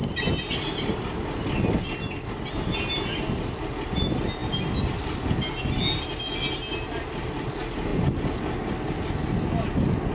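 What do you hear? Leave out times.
Loud, steady high-pitched steel squeal from a CIE 121 class diesel locomotive rolling onto a turntable.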